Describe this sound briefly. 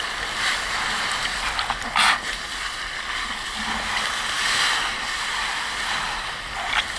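Water rushing and hissing past a surfboard-mounted camera as the board rides a wave.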